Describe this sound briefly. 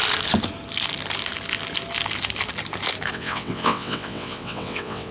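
Plastic straw wrappers tearing and crinkling and small Maaza mango-drink cartons being handled and pierced with straws.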